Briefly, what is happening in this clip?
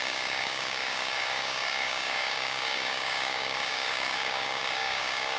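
Cordless Craftsman impact driver hammering steadily under load as it drives a 6-inch lag screw into a log.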